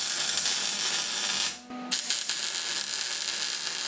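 Wire-feed welder's arc running in two welding runs, with a short break just before two seconds in; each run starts with a brief steady hum.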